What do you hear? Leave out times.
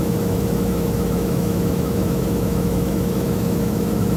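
Heavy printing-plant machinery running steadily: a loud, constant hum with a few fixed tones that holds at one speed.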